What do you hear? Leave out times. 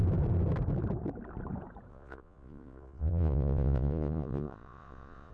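Scuba diver breathing through a regulator underwater.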